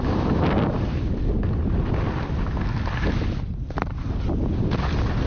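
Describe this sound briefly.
Wind buffeting an action camera's microphone while skiing downhill, a steady loud rushing that rises and falls with speed. Skis scrape and chatter on packed snow underneath it.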